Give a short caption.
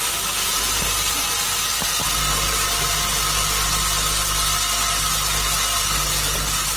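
Screw and bolt weighing and packing machine running.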